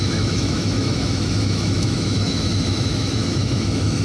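Motorboat engine running at a steady speed, heard from on board as a low, even drone.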